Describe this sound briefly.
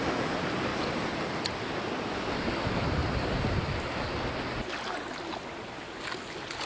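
Sea water lapping and sloshing around rocks, with the splash of kayak paddle strokes.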